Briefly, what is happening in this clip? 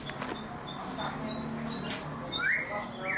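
Caged oriental magpie-robin singing a varied run of short sharp whistles and harsh squawky notes.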